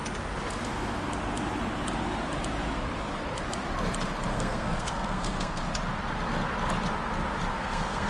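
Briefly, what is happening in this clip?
Street traffic: cars passing, over a steady low rumble.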